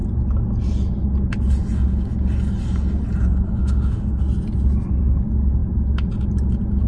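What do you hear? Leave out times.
Steady low hum of an idling car, pulsing evenly, inside the cabin, with faint scattered scrapes and clicks of a plastic spoon digging into a cup of Italian ice.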